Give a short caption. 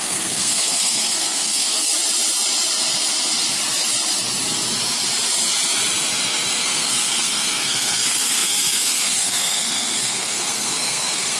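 Oxyacetylene torch with a rosebud tip burning with a steady hiss, heating a Damascus blade's edge for differential hardening.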